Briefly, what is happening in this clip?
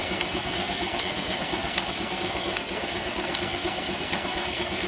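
Portable steam engine driving a circular saw bench through a long flat belt, the engine, belt and spinning blade running steadily.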